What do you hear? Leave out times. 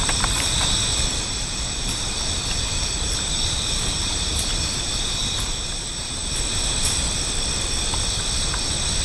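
Chorus of night insects: several steady, high-pitched trills at different pitches running together without a break, with a few faint scattered clicks.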